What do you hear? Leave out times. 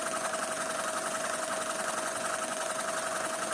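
Two-cylinder Lego vacuum engine running fast on a vacuum cleaner's suction: a rapid, even clatter of plastic pistons and valves over the vacuum cleaner's steady, high-toned motor.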